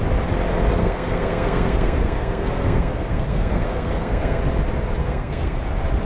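Motorcycle engine running steadily while riding at speed, with heavy wind rumble on the microphone.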